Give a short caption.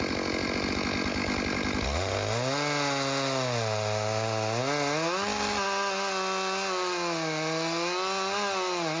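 Two-stroke chainsaw in a chainsaw mill ripping lengthwise through a pine log.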